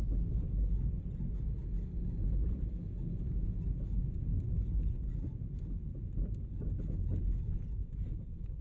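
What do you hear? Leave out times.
Steady low rumble of a taxi's engine and road noise, heard from inside the cabin as the car drives through traffic.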